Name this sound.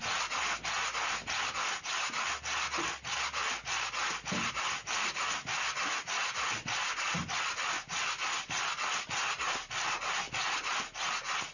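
sanding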